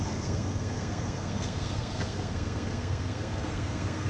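A 2000 Toyota 4Runner's engine idling, a steady low hum.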